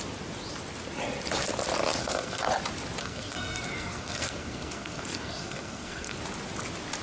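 Bursts of rustling and scuffling, loudest about one and a half to two and a half seconds in, with a few scattered clicks, and a bird giving a short falling chirp about three and a half seconds in.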